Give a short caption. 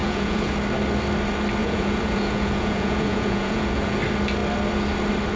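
A steady mechanical hum that holds one pitch throughout, like a room's ventilation or a machine's fan.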